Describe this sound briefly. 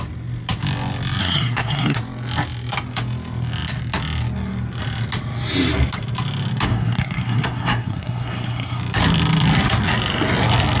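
Two plastic Beyblade Burst spinning tops, Orpheus and Unicrest, spinning in a plastic stadium and clacking sharply each time they collide, at irregular intervals.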